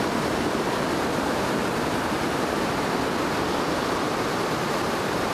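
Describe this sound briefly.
Whitewater rapids rushing over rocks: a steady, loud, unbroken roar of water.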